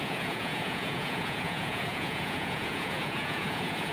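Rice milling machine running, a loud, steady mechanical noise.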